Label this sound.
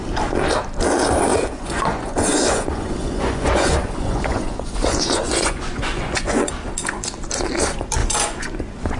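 slurping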